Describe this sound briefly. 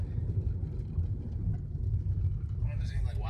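Car driving on a dirt gravel road, heard from inside the cabin: a steady low rumble of tyres and engine, with occasional faint clicks.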